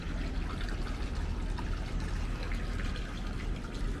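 Steady marina background noise: a constant low rumble under a hiss, with faint scattered ticks.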